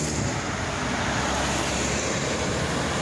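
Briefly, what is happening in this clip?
Road traffic on a multi-lane street: cars passing close by, tyre and engine noise steady, with a tanker semi truck's diesel engine running as it comes through the intersection.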